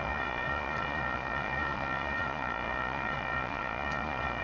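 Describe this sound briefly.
Union Pacific diesel-electric freight locomotives idling while stopped, a steady engine hum with a steady high-pitched whine over it, broken by a few short hisses.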